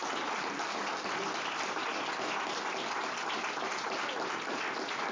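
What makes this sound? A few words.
applause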